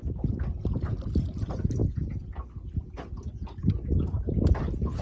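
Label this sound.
wind and water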